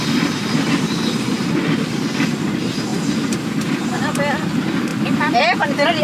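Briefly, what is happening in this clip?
A diesel-electric locomotive hauling a passenger train approaching.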